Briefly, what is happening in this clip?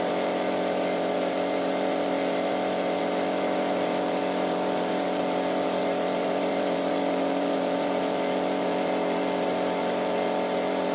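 A small portable air compressor running steadily, with a spray gun hissing as it sprays melamine wood polish onto wood.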